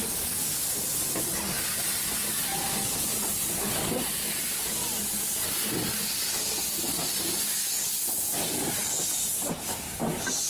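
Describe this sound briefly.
Narrow-gauge steam locomotive passing close by with a loud steady hiss of escaping steam.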